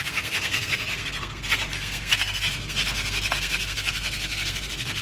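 Sesame seeds being sprinkled onto khachapuri dough: a fast, light pattering, with a few louder ticks.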